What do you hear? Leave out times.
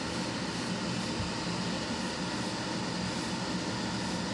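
Bench-top spray booth extractor fan running steadily: a constant rush of air with a low motor hum.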